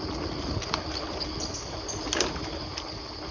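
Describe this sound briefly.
Steady high-pitched insect chirring from the woodland over a low rumble of movement.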